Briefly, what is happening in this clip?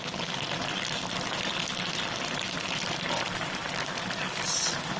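Mackerel and radish braising in red chili sauce, bubbling and sizzling steadily in a frying pan.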